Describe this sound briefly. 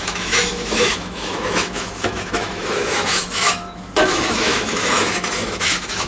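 Two-piece metal pizza peel scraping and clinking against the stone of an electric pizza oven as the pizza is turned.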